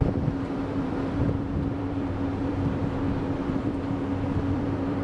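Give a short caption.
Bus engine and road noise heard from inside the cabin: a steady drone with a held hum.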